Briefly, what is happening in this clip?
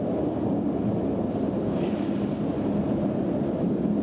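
A Sydney Trains double-deck electric train coming into an underground station: a rumble that grows louder as it enters, with wheel clicks and brief wheel squeals.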